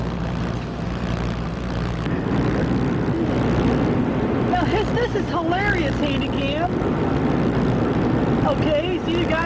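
Steady vehicle engine and road noise heard from inside a moving car. From about halfway, a voice with a strongly rising and falling pitch is heard over it.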